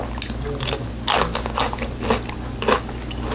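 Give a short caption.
Close-miked chewing of crisp food, with irregular sharp crunches and wet mouth sounds through the mouthfuls.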